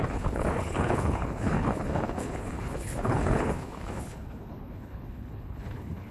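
Wind buffeting the microphone over the rush of water along a sailboat's hull while it sails, in loud gusts that ease off about four seconds in.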